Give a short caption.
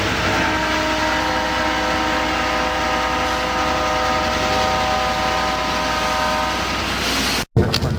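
Diesel trains running with their horns sounding.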